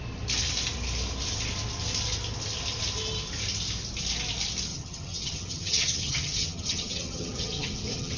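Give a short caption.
Running water pouring steadily and splashing over a man and the concrete floor as he washes cement dust off himself.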